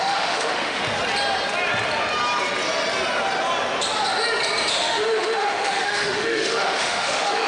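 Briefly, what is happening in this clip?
Live basketball game in an arena: a ball dribbling on the hardwood court amid the steady chatter and shouts of the crowd, echoing in the large hall.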